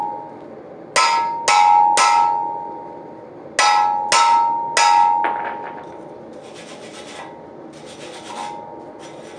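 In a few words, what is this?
hammer and anvil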